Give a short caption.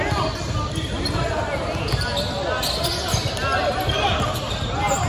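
Basketball being dribbled and bounced on a hardwood court, over a steady background of indistinct shouting and chatter from players and spectators, echoing in a large gym.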